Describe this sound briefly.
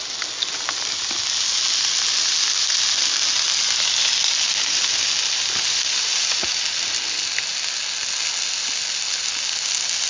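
Steak sizzling in a hot pan.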